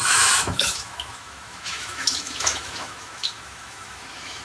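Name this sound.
shaving brush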